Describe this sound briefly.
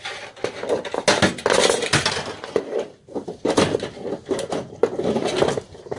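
Flat steel sewer rod scraping and rattling as it is fed by hand through the cleanout pipe.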